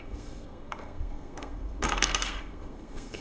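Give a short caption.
Plastic LEGO bricks clicking and clattering as they are handled and pressed together on a wooden table: a few sharp clicks.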